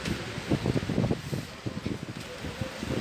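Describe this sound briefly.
Indistinct talking of people close to the microphone, coming and going in short stretches over a steady outdoor background.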